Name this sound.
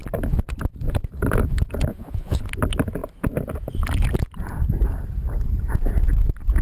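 water splashing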